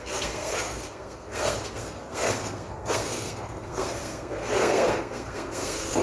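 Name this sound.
broom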